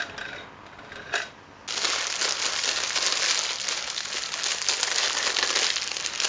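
Small clear plastic bag crinkling as it is handled between the fingers, starting suddenly about one and a half seconds in and running on densely until just before the end. A couple of faint clicks come before it.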